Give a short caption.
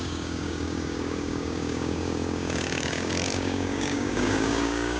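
Honda CRF450R dirt bike's single-cylinder four-stroke engine running close by, its pitch rising and falling with the throttle as it is ridden.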